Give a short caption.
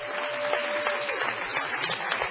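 Audience applauding: many hands clapping irregularly.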